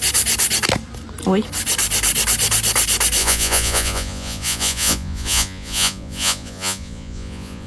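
Hand nail file rubbing back and forth across the free edge of a hardened acrygel nail extension: quick, even strokes of about six a second, turning slower and irregular in the second half. A brief knock comes about a second in.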